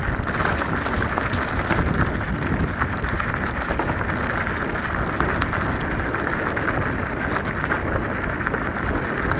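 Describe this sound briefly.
Mountain bike riding over loose, rocky singletrack: a continuous crunching and rattling of tyres on gravel and stones, with many small knocks from the bike and its mounted camera.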